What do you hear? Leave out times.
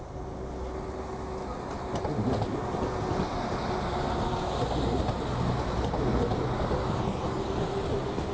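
A train going by on the tracks, its wheels clicking over the rail joints.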